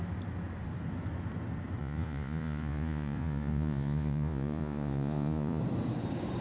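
Steady engine and tyre noise inside the cabin of a moving Citroën car at highway speed.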